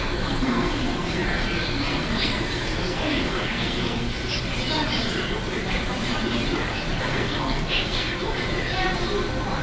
桃園高鐵站, Taiwan - In the station hall
In the station hall, Station Message Broadcast, trunk
Binaural recordings, Sony PCM D100+ Soundman OKM II